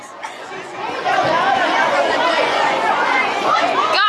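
Lunchroom chatter: many children talking at once in a school cafeteria, a jumble of overlapping voices that grows fuller about a second in.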